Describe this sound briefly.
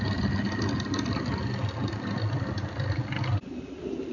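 OO gauge model train running on the track.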